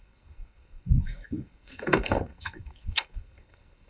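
Thumps, knocks and rustling on a plastic fishing kayak as the angler shifts and stands up from the seat: low thumps about a second in, a longer scraping rustle around two seconds in, then a few sharp clicks.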